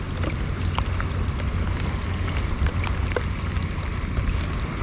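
Wind buffeting the microphone and water lapping against a kayak's hull, a steady low rumble with a few faint ticks.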